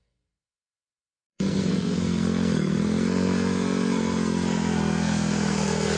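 Silence, then a motocross bike's engine cuts in suddenly about a second in and runs steadily. Its pitch dips briefly, then climbs slowly as the bike rides up close.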